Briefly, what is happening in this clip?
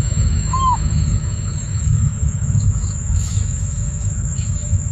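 Outdoor forest ambience: a steady, thin high whine over a low rumble.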